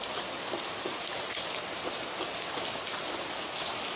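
Heavy downpour: a steady hiss of rain with scattered sharper drop sounds, one louder click about one and a half seconds in.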